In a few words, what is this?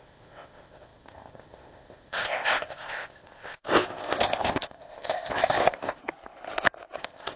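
footsteps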